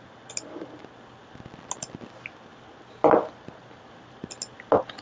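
A few scattered computer mouse clicks, with two louder ones a little past the middle and near the end.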